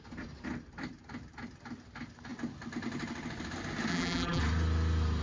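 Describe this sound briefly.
Yanmar 3GM30F three-cylinder marine diesel cold-starting.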